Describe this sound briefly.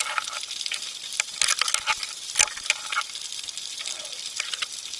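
Underwater crackle heard through the water: a steady high, fine crackling hiss with scattered sharp clicks.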